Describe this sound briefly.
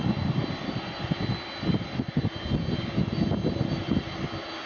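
Boeing 747-400 jumbo jet's engines whining steadily at low taxi power as it rolls along the taxiway, with low rumbling gusts coming and going.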